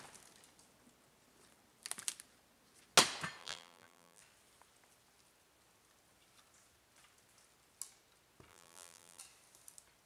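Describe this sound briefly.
Dry dead wood being broken by hand: a quick run of about seven sharp cracks and snaps.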